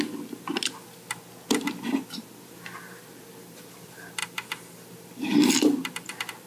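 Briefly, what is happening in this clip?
Handling noises as small die-cast toy cars are swapped and set down on a tabletop: a few rustling bursts with sharp clicks and taps between them.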